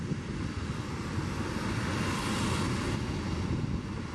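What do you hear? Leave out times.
Jet engines of a taxiing Boeing 757-200.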